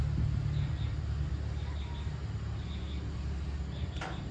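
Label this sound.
vehicle engine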